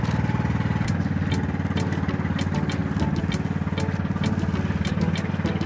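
Small fishing boat's engine running steadily at a constant speed, with a low, even drone. From about half a second in, frequent short sharp clicks or slaps sound over it.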